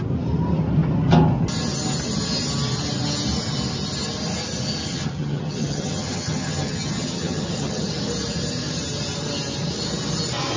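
Stick arc welding on a steel mixer shaft and its paddle arms: the arc crackles steadily, starting about one and a half seconds in, breaking off briefly about halfway through, and stopping shortly before the end.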